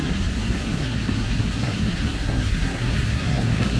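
Outdoor park ambience: a steady low rumble with an even hiss of spraying fountain water, and faint voices.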